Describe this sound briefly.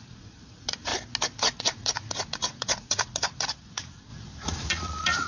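A spatula stirring a thick stew in a large metal wok, knocking and scraping against the pan in four bursts of quick clacks.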